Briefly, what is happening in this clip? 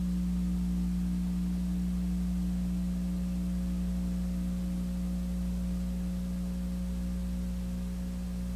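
Steady electrical hum that never changes: one strong low tone with fainter higher tones above it and a low drone underneath.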